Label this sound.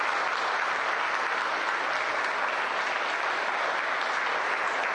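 audience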